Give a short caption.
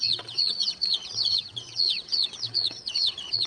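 A group of baby chicks and ducklings peeping constantly.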